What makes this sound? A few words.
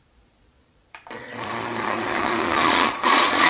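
blender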